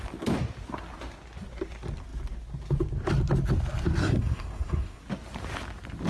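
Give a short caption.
Irregular plastic knocks, clicks and thunks from handling an EGO cordless snowblower around its battery bay, with rustling in between.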